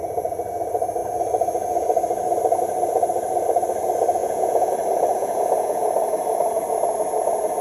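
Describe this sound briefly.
Small electric motor and gears of a radio-controlled model truck whirring with a fast, fluttering rattle.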